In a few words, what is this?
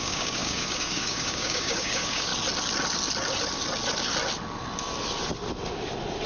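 hose spray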